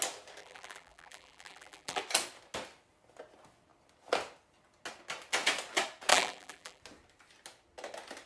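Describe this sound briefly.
Plastic clicks and clacks of a foam-dart toy blaster being handled and worked, in irregular clusters of sharp snaps.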